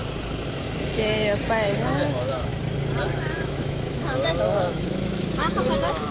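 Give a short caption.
Vehicle engine idling steadily.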